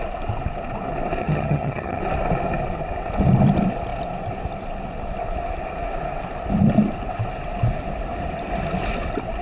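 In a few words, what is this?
underwater ambience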